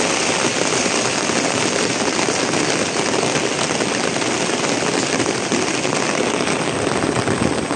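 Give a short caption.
Steady rain falling on surfaces: a dense, even hiss laced with many fine drop ticks.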